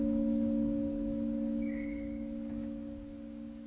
Church bells
bells, cathedral